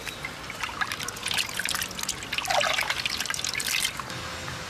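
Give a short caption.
A hand swishing and rubbing black grapes in water in a stainless-steel pot, the water splashing and trickling in uneven bursts as the grapes are washed.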